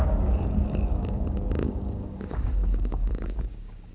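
A cat purring, low and pulsing, that starts suddenly and fades away near the end.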